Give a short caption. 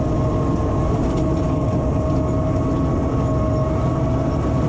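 Cat D8K bulldozer's diesel engine running hard under load with a steady whine over the rumble. The pitch dips briefly a few times as the engine is pulled down while the blade pushes snow.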